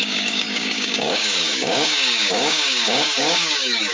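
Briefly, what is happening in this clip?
Stihl MS 500i fuel-injected two-stroke chainsaw running steadily.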